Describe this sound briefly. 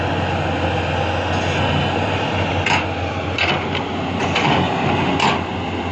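SANY crawler excavator's diesel engine running steadily under load as it digs and swings.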